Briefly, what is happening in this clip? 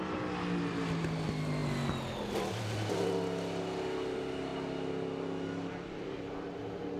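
Group C prototype race car engines passing at speed.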